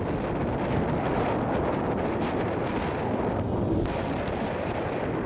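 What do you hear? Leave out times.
A low steady hum with light clicks.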